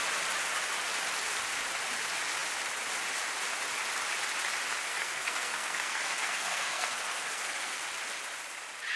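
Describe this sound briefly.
A large crowd applauding.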